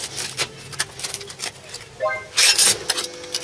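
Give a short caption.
Stick (arc) welding on a steel profile: the electrode's arc crackles and spits in quick, even pulses, in stretches broken by short pauses, with a faint steady hum while it burns.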